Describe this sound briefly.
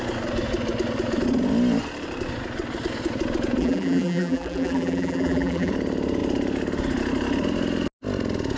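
Dirt bike engine revving up and down over and over under changing throttle.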